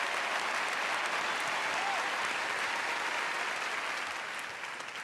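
A large theatre audience applauding steadily, dying away near the end.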